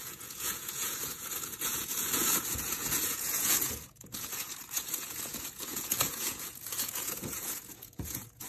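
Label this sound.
wrapping paper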